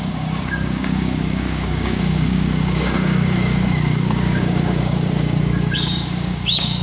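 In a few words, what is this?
outdoor ambience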